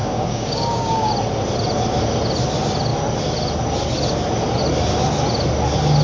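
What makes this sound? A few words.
insect chirping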